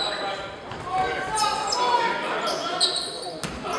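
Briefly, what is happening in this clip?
Basketball bouncing on a hardwood gym floor in live play, among voices of players and spectators and short high squeaks, all echoing in a large hall.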